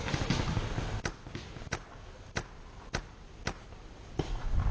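Paintball marker firing five shots in a row, a little over half a second apart, with rustling of leaves and gear just before them.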